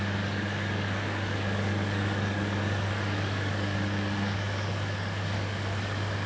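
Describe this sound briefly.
Minangkabau Express diesel multiple unit idling at the platform.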